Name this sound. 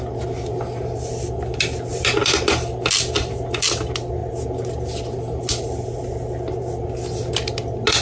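ratchet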